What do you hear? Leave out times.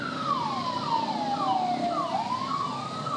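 Motorcycles rumbling past in a procession.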